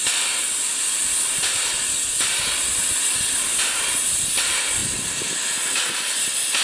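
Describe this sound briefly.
SMC1 'Coffee Pot' steam motor coach rolling slowly, with irregular clicks and knocks from its wheels and running gear.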